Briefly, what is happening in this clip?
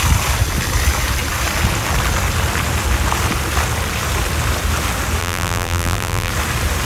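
Wind buffeting the microphone, a steady low rumble that swells and eases, over an even outdoor hiss.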